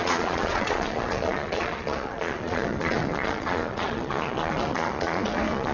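Small audience applauding: many overlapping hand claps, steady throughout.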